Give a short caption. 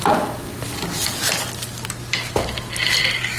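Light metal clicks and knocks as a screwdriver levers up the trunnion hub and the piston assembly is drawn out of a Kimray dump valve body. The clicks are scattered.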